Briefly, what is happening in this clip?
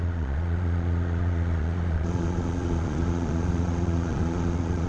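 Cessna 172's piston engine and propeller droning steadily in flight, heard inside the cabin as a loud low hum.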